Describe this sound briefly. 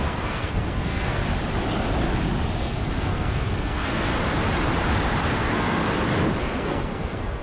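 Ocean shore-break waves breaking and washing up over sand and reef rock, the rush of white water swelling and easing as each wave comes in, with wind buffeting the microphone.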